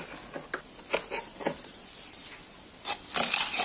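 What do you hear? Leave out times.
Knife cutting through a crisp toasted sandwich on a wooden board.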